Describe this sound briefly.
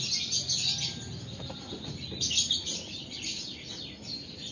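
Small birds chirping over and over in high, quick calls.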